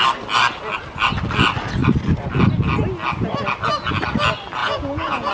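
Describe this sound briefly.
A flock of flamingos honking.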